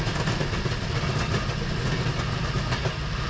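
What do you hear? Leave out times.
Rail motorcar (track speeder) running steadily along the track: its small engine drones under the rider, mixed with the noise of the wheels on the rails.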